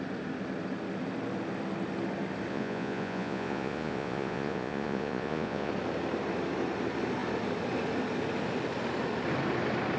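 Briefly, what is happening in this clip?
Massey Ferguson 4707 tractor's three-cylinder turbo diesel engine running as the tractor drives, growing slightly louder.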